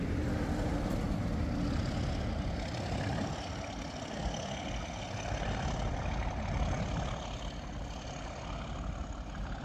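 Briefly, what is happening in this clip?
Diesel locomotive-hauled train passing at close range.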